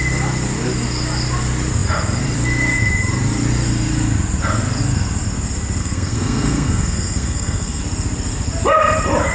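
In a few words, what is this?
dog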